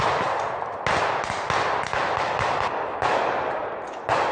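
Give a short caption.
Rifle fire: many rapid, overlapping shots from several rifles.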